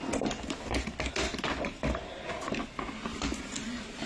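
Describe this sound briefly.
Irregular clicks and knocks from a robot vacuum being handled, with no motor running.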